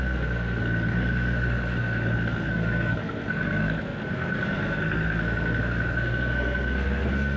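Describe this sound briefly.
Land Rover Discovery 2's Td5 five-cylinder turbodiesel engine running at low, steady revs as the truck crawls along a rough gravel lane, with a steady high whine over the engine note.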